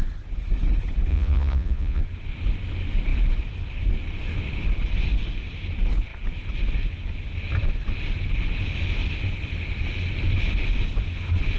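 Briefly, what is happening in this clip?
Mountain bike riding fast down a dirt trail: wind buffeting the camera microphone, and the tyres and bike rattling and knocking over the bumps.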